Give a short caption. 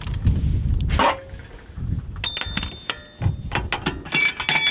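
Steel ball joint press being taken off a steering knuckle: scattered clicks and knocks as the C-frame and screw are handled.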